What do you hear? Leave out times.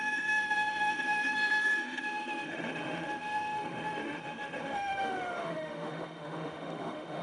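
An air-raid alarm siren holds one steady high wail, sounding the alert for enemy aircraft.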